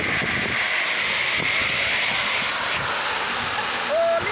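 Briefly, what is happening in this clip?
A large brush and vegetation fire burning close by: a steady, dense crackling that holds level throughout.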